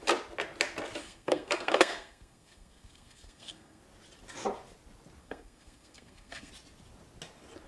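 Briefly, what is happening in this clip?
Plastic shell and trim of a Gotway Mten3 electric unicycle being handled and pried apart during disassembly: scattered clicks and knocks.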